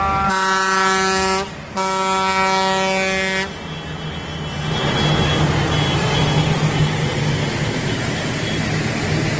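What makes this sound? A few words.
vehicle horn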